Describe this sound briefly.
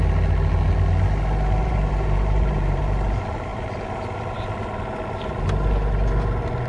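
Bass boat's outboard motor running on the lake, a steady low engine drone with rushing wind and water noise.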